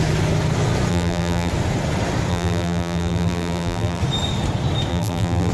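Steady low engine rumble of passing road traffic, with a constant low hum and a few faint clicks.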